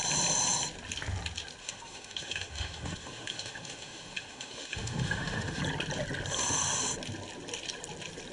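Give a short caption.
Scuba diver breathing through a regulator, heard underwater.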